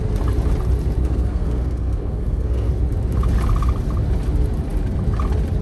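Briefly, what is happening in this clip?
Steady low rumble of a double-decker highway bus cruising at speed on an expressway, heard from inside the cabin: engine and road noise.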